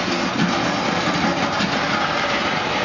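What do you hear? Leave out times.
Heavy diesel dump truck running as it drives slowly, giving a steady mix of engine and road noise.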